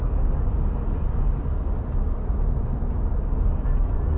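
Steady road and engine drone of a car at motorway speed, heard from inside the cabin, a low even rumble. A steady hum comes in near the end.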